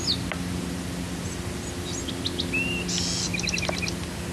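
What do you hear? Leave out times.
A small songbird singing two short phrases of quick high chirps, each with a buzzy note, over a low steady hum.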